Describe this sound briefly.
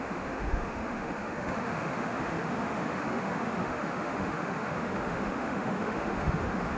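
Fast-flowing river rushing past in a strong current: a steady rush of water.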